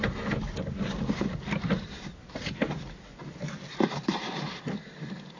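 Irregular clicks, knocks and rustling as a car seat belt retractor and its webbing are handled and fitted into the lower mount in the door pillar.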